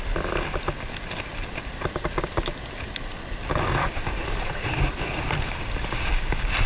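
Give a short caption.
Shallow seawater sloshing and lapping around a wading angler, with wind rumbling on the microphone and a scatter of small clicks and knocks from fishing tackle being handled.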